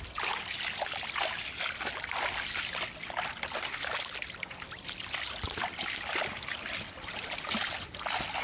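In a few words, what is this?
water splashing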